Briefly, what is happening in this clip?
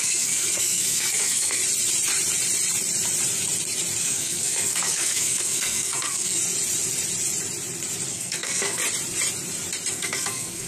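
Chopped onions and green chillies sizzling in hot oil in a pressure cooker, stirred with a steel ladle that scrapes and clinks against the pot. The steady sizzle runs under the stirring.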